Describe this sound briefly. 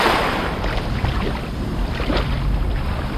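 Small waves washing up onto a sandy beach, swelling and fading.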